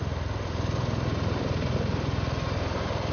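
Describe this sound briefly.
Bell Boeing V-22 Osprey tiltrotors in helicopter mode, their two big proprotors and Rolls-Royce T406 turboshaft engines running loud and steady as the aircraft hovers low and sets down, with a low rotor throb underneath.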